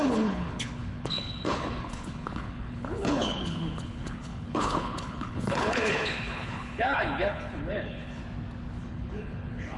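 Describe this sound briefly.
Tennis balls struck by rackets and bouncing on an indoor hard court, a string of sharp pops that echo in the large hall.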